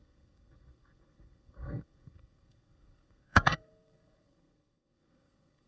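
A brief scuff about two seconds in, then a sharp clink of metal climbing gear, two or three quick knocks, that rings on briefly and fades.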